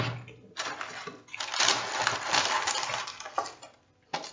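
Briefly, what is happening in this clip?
Mukbang eating sounds, faint.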